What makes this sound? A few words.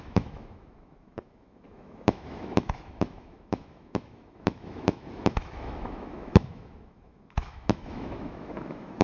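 fireworks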